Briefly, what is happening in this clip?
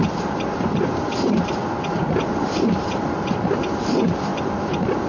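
Sounds from inside a vehicle driving in a snowstorm.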